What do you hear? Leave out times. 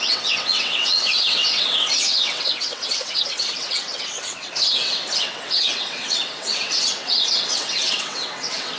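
Small birds chirping: a steady stream of many short, high chirps.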